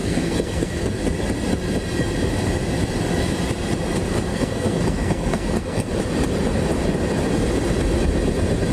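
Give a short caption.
Freight train of tank cars rolling past close by: a steady, unbroken rumble of steel wheels on rail.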